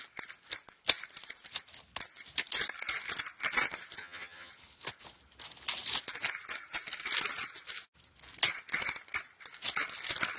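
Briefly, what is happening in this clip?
Paper wrapper being torn and peeled off a plastic toy capsule ball, with clear plastic film crinkling as it is pulled away.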